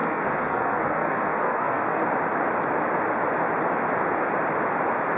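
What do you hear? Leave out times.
Steady, even outdoor rushing noise with no distinct events.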